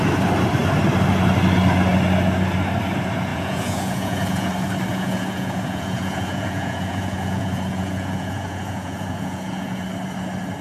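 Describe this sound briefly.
Kubota DC-70 Plus rice combine harvester running as it cuts rice, its diesel engine and machinery giving a steady hum.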